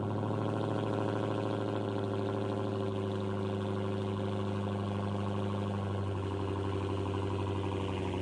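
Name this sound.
car engine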